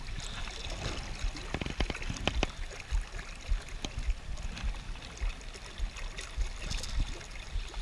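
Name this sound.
river water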